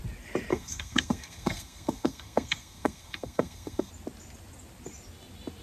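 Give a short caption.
Woodpecker pecking into the wood of a dead standing tree overhead.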